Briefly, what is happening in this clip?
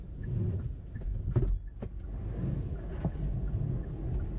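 Car wash equipment and the waiting car's engine heard from inside the car's cabin: a steady low rumble with a regular light ticking.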